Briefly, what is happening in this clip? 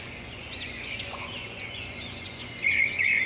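Songbirds chirping and trilling in repeated quick bouts over a faint low hum.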